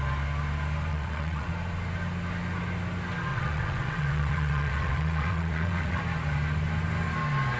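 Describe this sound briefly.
Hino 500 dump truck's diesel engine labouring under load as the laden truck climbs a slippery red-clay dirt road. The engine note holds steady, dipping briefly in pitch a few times.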